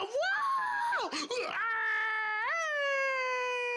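A person's high-pitched voice making long, held vocal cries that slide up and down in pitch. The last one rises just before three seconds in and then holds, slowly falling.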